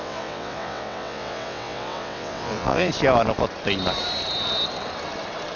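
Referee's whistle: one steady, high-pitched blast about a second long, starting about four seconds in, over the steady murmur of a stadium crowd.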